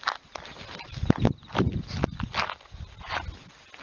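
Sneakers stepping and scuffing on asphalt in an irregular series of footfalls and shuffles as the feet turn and reposition through a martial-arts form.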